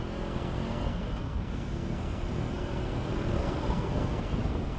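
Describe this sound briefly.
Voge 525 ACX's parallel-twin engine accelerating under load.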